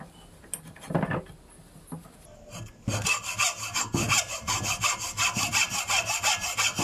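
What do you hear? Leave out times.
Hand hacksaw cutting through a wooden handle held in a bench vise, with steady back-and-forth rasping strokes.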